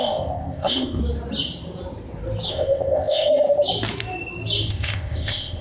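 A bird chirping over and over, about twice a second, with a lower wavering sound that is loudest a little before three and a half seconds in. A few sharp clicks come near the end.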